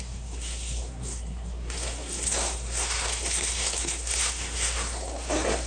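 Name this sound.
paper wrapper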